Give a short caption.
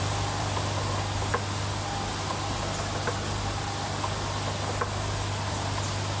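TX-148 thread-cutting machine running: a steady motor hum under a broad hiss.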